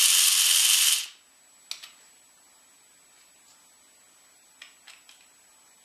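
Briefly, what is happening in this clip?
Small 3D-printed PLA air motor spinning fast on air fed through a tube.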